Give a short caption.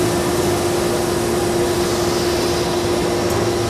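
Shop grinder fitted with a 30-grit sanding wheel, running with a steady hum as the leather side seam of a cowboy-boot upper is held against it. This is the first rough sanding pass, taking out the excess leather beyond the sew line.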